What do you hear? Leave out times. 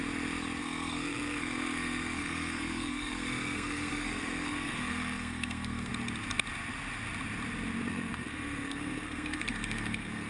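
Dual-sport motorcycle engine running steadily while riding, with wind rushing over the helmet-mounted microphone.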